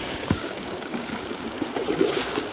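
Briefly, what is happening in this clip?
Fast stream water rushing steadily over shallow riffles, with a few brief knocks.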